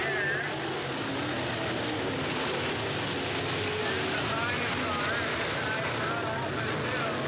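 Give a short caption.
IMCA Modified dirt-track race cars racing, a pack of engines revving with pitches rising and falling as the cars pass.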